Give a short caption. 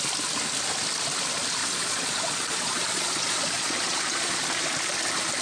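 Small waterfall running low, its thin flow splashing down a layered rock face in a steady hiss.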